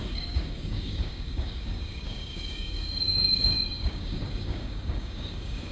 Near the railroad tracks, The train passes by, Bird calls
Changhua City, Changhua County, Taiwan